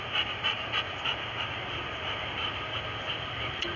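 Jet engines of a Boeing 787 running as it rolls down the runway, a steady rushing noise with a few faint ticks. A single sharp click comes near the end.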